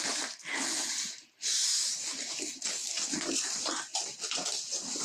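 Thin plastic protective wrap rustling and crinkling as it is pulled off a cutting machine, with a brief pause about a second in.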